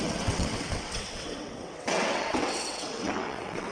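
A loaded barbell with rubber bumper plates dropped onto a weightlifting platform: a heavy thud at the start, followed by a few smaller rebounds as it settles. Another heavy thud comes about two seconds in.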